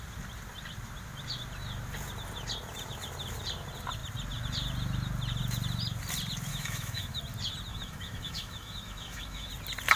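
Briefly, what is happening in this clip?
Five-day-old village chicken chicks peeping in a steady stream of short high chirps, with a few soft clucks from the mother hen.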